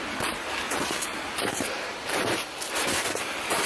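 Footsteps of a hiker walking along a dirt trail, a short crunch or scuff roughly every two-thirds of a second.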